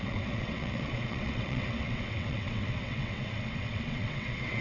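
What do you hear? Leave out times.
Steady rush of air over the canopy of an ASK-21 glider in flight through an aerobatic roll.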